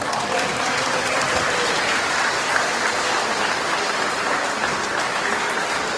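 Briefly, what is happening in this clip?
Large crowd applauding.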